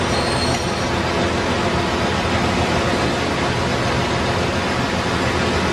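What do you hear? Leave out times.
Semi-truck's diesel engine running hard at steady revs while its drive wheels spin in place on the pavement, smoking, as the truck tries to pull a container wedged under an overpass.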